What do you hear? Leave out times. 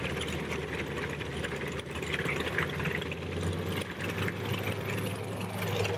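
Yak-18T's nine-cylinder Vedeneyev M-14 radial engine running just after a hand-propped start, its propeller turning.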